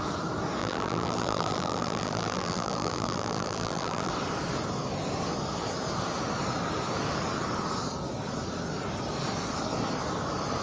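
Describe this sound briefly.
Harbor Freight 340,000 BTU propane weed-burner torch running at full flame, a loud, steady jet-like rush, as it burns grass roots out of asphalt cracks.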